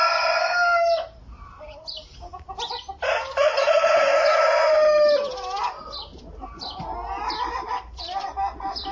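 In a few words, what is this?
chicken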